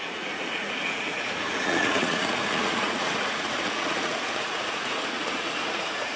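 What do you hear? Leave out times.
OO gauge model BR Britannia locomotives and their coaches running on the layout's track: a steady running noise of wheels on rail and electric motors.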